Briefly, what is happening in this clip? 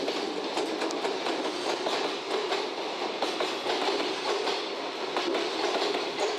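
Container wagons of a JR Freight goods train rolling past at close range, their wheels clicking over the rail joints in a steady clickety-clack.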